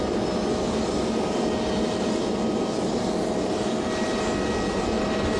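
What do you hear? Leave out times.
V-22 Osprey tiltrotor aircraft's engines and rotors running with a steady drone, a few faint tones in it drifting slowly in pitch.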